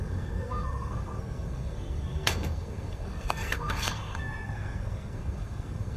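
Sharp clicks from a spring-loaded desoldering pump: one loud snap about two and a half seconds in, then a quick cluster of clicks about a second later, over a low steady rumble.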